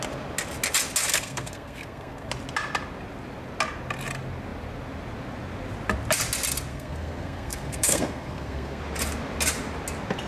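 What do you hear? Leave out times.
Irregular metallic clinks and knocks, metal being tapped and rattled by hand in uneven clusters, over a steady low hum.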